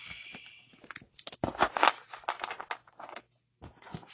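Loose baseball cards being gathered up and squared into a stack on a tabletop: irregular light taps, flicks and sliding rustles of card stock, loudest about two seconds in.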